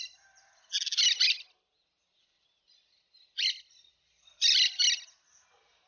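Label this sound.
parakeet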